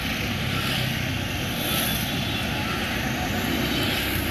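Steady street traffic noise from passing vehicles, with voices of people talking mixed in.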